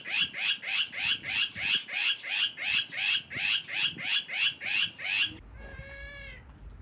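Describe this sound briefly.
Caged birds calling.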